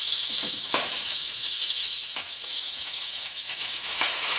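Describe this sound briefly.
Beef burger patties and jalapeño rings sizzling in hot grease in a skillet.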